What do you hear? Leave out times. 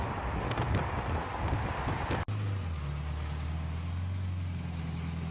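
Ferrari V8 engine: first the open-top car driving, with wind rushing over the microphone.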